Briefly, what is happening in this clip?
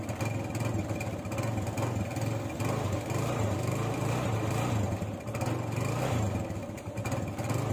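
Kawasaki Barako 175 motorcycle's single-cylinder four-stroke engine idling steadily.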